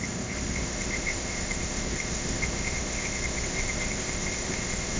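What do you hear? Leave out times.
A steady, high-pitched 10 kHz test tone from a magnetic reference laboratory calibration tape, played back on a Sony TC-765 reel-to-reel to check its playback head alignment.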